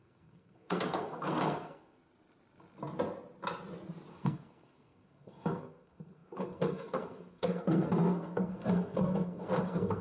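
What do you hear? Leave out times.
Plastic inner fittings of a concealed toilet cistern, crusted with limescale, being worked loose and pulled out by hand: irregular knocks, clatters and scraping of plastic on plastic.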